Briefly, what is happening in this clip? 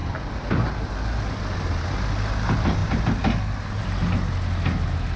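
Heavy tipper semi-trailer trucks running slowly close by, a steady low engine rumble with scattered sharp knocks and rattles from the trucks over rough gravel roadbed.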